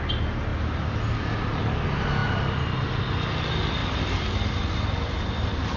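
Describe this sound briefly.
Road traffic: auto-rickshaws, motorcycles and cars passing on the street, a steady low rumble of engines and tyres.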